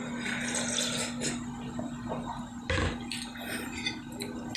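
A plastic tumbler set down on a table with a sharp knock about three seconds in, then a second, lighter knock near the end, over a faint steady hum.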